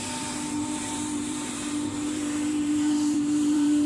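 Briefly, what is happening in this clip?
CNC router's HQD 4.5 kW air-cooled spindle running with a steady whine as the bit carves a relief pattern into a board, with a hiss of cutting.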